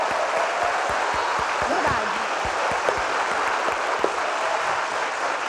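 Live studio audience applauding steadily.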